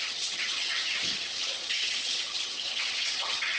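Steady hiss of running water, with faint irregular taps in it.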